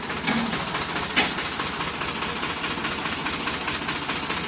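Sonalika DI 750 tractor's diesel engine idling steadily, with a single sharp click about one and a half seconds in.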